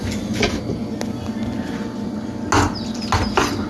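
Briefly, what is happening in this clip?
About five light knocks and clinks of kitchenware (spoon, bowl and sauce bottles) on a stone kitchen counter as a bowl of instant noodles is stirred and seasoned.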